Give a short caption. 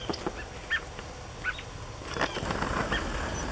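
A winter flock of American robins calling with short, sharp chirps, scattered and repeated.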